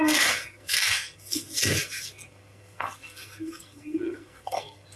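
Chef's knife cutting through onion and striking a wooden cutting board while dicing: three sharp cuts in the first two seconds, then a few faint taps.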